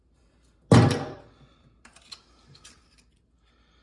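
A single loud thunk about a second in, dying away over half a second, then a few faint clicks: a hard object such as an oyster shell or the oyster knife being put down while shucking at a stainless steel sink.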